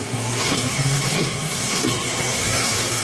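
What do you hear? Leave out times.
Cybex isokinetic exercise machine running under a leg-extension workout: a steady mechanical whirr.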